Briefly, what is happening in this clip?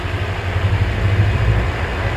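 Diesel locomotive running as it moves past with its freight cars: a steady low rumble.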